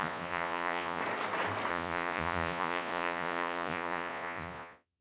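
Audience applauding, a steady spread of clapping that cuts off abruptly about four and a half seconds in.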